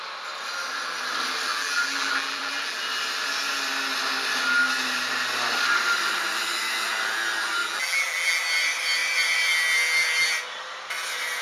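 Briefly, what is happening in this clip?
Corded angle grinder running with its disc working a thin, rusty steel U-channel: a harsh metal-on-disc noise over a steady motor whine.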